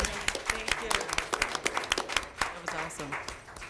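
A small group applauding: scattered hand claps that thin out and fade away after two to three seconds.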